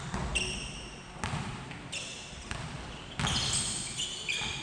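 Basketball shoes squeaking on a hardwood court, several short squeals with a longer, louder run of them in the second half, mixed with the thud of a basketball bouncing on the floor.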